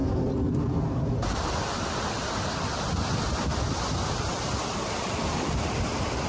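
Outdoor background noise that jumps abruptly about a second in to a steady, even rushing hiss.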